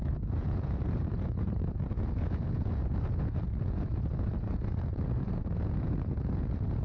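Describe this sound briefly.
Steady wind rush buffeting the microphone of a Honda Gold Wing touring motorcycle cruising at highway speed, with the bike's running and road noise underneath. It is loud and even throughout, with no distinct events.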